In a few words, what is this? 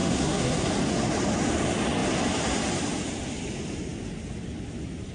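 ocean surf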